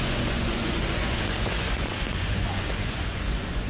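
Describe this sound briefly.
Wet-street ambience in the rain: wind rumbling on the microphone over a steady wash of rain.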